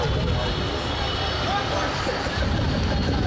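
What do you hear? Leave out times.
Sound of an outdoor football match: scattered distant voices and shouts over a steady low rumble.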